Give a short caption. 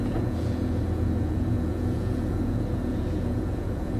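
Electric train heard from the driver's cab, moving slowly.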